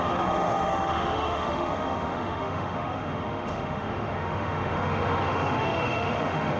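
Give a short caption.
Two diesel locomotives passing close by with their engines running.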